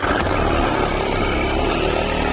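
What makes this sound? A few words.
reciprocating saw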